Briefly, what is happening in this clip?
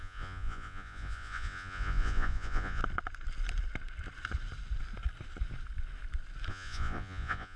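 Mountain bike descending a rough, muddy dirt trail at speed, heard from a camera mounted on the bike: wind buffeting the microphone with a low rumble, many sharp rattles and knocks as the bike hits roots and ruts, and a steady high buzz over it all.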